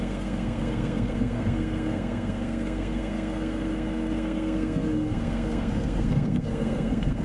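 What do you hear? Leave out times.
Case CX39B mini excavator's diesel engine running steadily, heard from the operator's seat while the boom and arm are worked.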